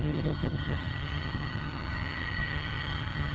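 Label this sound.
jet engine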